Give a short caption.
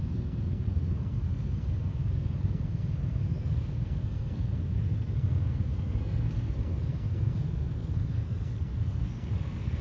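Busy street ambience: a steady low traffic rumble with faint voices in the background.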